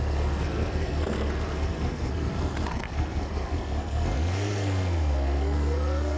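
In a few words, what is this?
motorcycle engine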